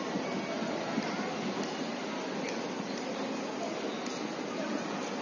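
Steady outdoor ambience of a shopping-mall plaza: an even wash of background noise with faint, indistinct distant voices, and a few light ticks.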